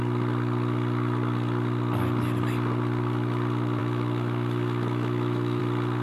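Steady low electrical hum with a hiss behind it, unchanging throughout, with a few faint knocks about two seconds in.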